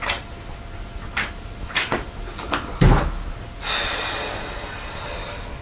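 Paper pages turned and rustled a few times, then a soft thump about two and a half seconds in as the reading matter is dropped onto the sofa, followed by a long breathy sigh.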